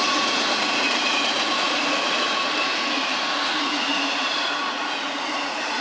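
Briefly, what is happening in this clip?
CSX intermodal freight train of container and trailer flatcars passing close by: the steady rushing noise of steel wheels on rail, with thin high-pitched tones coming and going over it.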